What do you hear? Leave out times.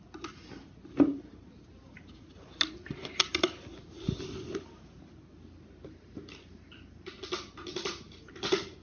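Clicks and knocks of a clear plastic tennis-ball can with balls inside being nosed, pushed and handled on a carpet.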